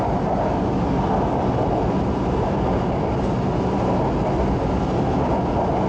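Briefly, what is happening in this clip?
Shanghai Metro Line 9 train running, heard from inside the passenger car: a steady, even low rumble of the train in motion.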